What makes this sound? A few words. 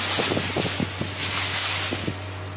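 aluminium foil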